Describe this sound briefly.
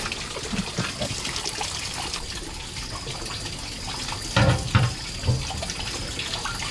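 Running water with a steady rushing hiss, overlaid by a run of short, high, repeated chirping calls and a few scattered knocks.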